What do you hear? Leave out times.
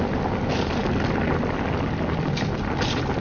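Large pot of mutton stock boiling steadily while soaked basmati rice is poured in from a steel bowl, with a few faint clicks along the way.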